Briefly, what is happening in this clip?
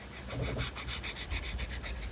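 Coloured pencil shading on sketchbook paper: fast, even back-and-forth scratchy strokes.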